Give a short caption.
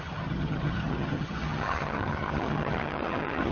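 Wind noise buffeting an action camera's microphone during a ski run, with skis scraping over packed snow.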